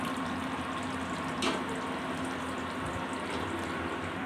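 Fish curry gravy simmering in a hot kadai just taken off the flame, a steady soft hiss. A spatula taps the pan once, about one and a half seconds in.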